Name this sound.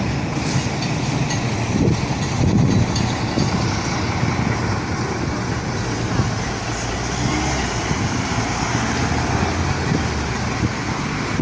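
traffic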